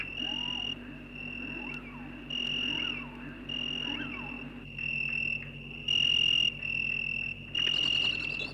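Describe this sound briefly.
Insect chirping.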